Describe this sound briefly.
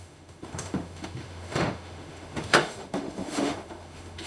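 Kitchen handling sounds: a ceramic bowl and dishes clinking and knocking on a counter, milk poured from a plastic jug into the bowl.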